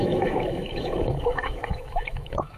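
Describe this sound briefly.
Water gurgling and sloshing around a camera held at the surface, with bubbles, as a snorkeler swims.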